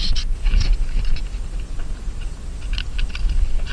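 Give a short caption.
Rustling, scratching and crackling close to a wearable camera's microphone, in irregular bursts with two longer hissy rubs, over a constant low wind rumble.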